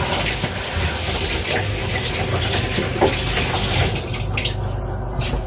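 Kitchen tap running into a sink while potatoes are washed under it. The water shuts off about four seconds in, followed by a few light knocks.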